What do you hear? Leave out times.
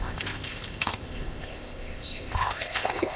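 Water sloshing and splashing in short, irregular bursts.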